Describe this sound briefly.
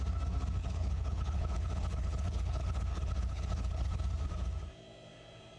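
Rolls-Royce Merlin V-12 aero engine running just after a cold start, a steady deep pulsing exhaust note.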